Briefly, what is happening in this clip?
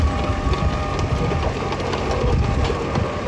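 Steady engine running, an unchanging hum with several constant tones, with wind noise on the microphone.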